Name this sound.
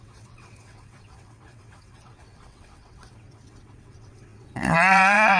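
sheep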